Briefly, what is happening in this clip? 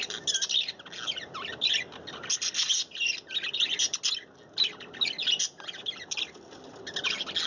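Several budgerigars chattering: a continuous busy warble of rapid high chirps and squawks, with brief lulls now and then.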